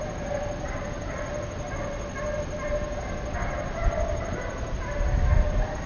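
Hunting hounds baying in the distance on a chase, long drawn-out cries that come and go. A low rumble builds in the second half.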